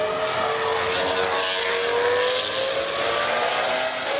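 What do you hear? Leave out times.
2003-season Formula 1 V10 engines at high revs, several cars in turn accelerating through the gears: rising wails, each broken by quick upshifts that drop the pitch before it climbs again.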